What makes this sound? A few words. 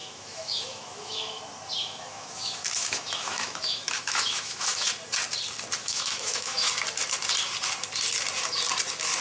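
paper packaging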